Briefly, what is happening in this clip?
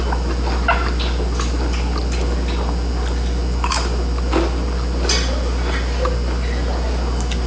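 Crispy fried bánh being eaten.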